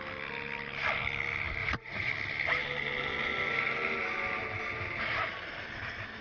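Helicopter flying close past: steady rotor and engine noise, with wind on the microphone. Two sharp clicks, one at the start and one about one and a half seconds in.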